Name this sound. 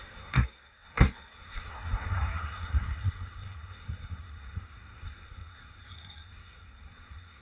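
skateboard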